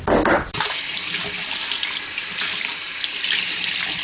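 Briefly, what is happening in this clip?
Hard plastic knocks and clicks as the Ford Fiesta ST's sound symposer housing is handled, two of them louder.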